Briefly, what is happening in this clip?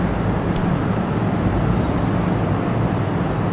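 Steady low hum and hiss of background room noise, with no distinct events.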